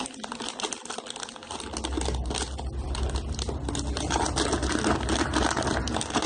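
Irregular crinkling and small clicks and taps of plastic packaging being handled: a phone's accessory box, plastic bag and hard plastic earphone case turned over in the hands.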